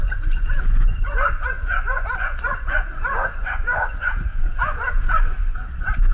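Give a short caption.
Hunting dogs baying: rapid, repeated high yelping barks of dogs holding a wild boar at bay in cover.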